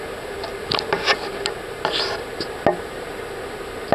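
A few light ticks and taps, then two sharp clicks about a second apart, over a faint steady hiss.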